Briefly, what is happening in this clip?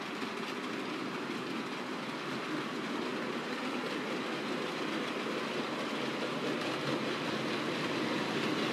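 Hornby OO gauge Class 56 model diesel locomotive and its train of hopper wagons running along the model railway track, growing steadily louder as it comes closer and passes.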